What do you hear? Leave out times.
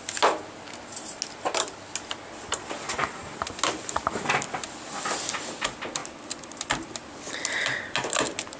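Scattered clicks, taps and scrapes of a small tool and fingers working at the plastic screen bezel of a Sony VAIO laptop, prying it loose.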